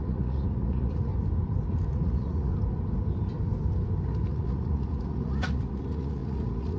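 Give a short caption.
Cabin hum of a Boeing 737 MAX 8's CFM LEAP-1B jet engines running at idle, with a steady whine over a low rumble.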